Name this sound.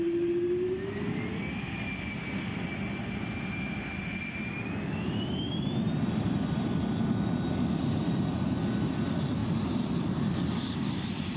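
jet engine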